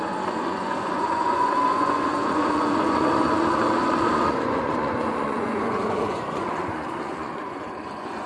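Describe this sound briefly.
Sur-Ron X electric dirt bike under way.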